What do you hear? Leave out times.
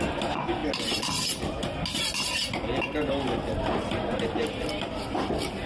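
Steel knife cutting a whole fish on a wooden chopping block scattered with crushed ice: repeated small knocks, clicks and scrapes of the blade against flesh, wood and ice.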